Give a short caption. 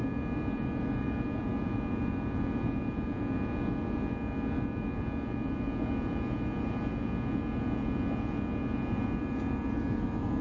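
Airbus A319-100 cabin noise during the climb after takeoff: the steady drone of the jet engines and rushing airflow, heard inside the cabin, with several steady whining tones over it.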